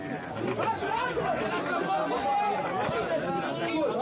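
Several people talking at once: overlapping chatter, some voices raised.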